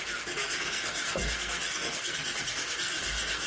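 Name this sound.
pastel pencil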